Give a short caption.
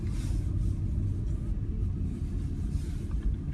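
Low, steady rumble of a car's engine and tyres heard from inside the cabin as it drives slowly.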